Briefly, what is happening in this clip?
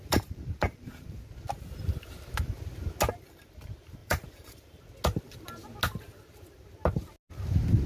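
Large curved knife chopping goat head meat on a wooden chopping block.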